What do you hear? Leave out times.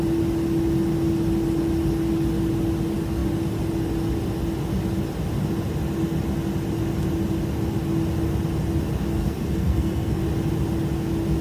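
Cabin noise inside a Boeing 747 as it taxis: a steady low rumble from the engines and air system, with a constant hum over it.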